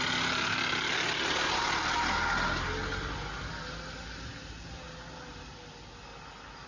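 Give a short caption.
A motor vehicle drives past.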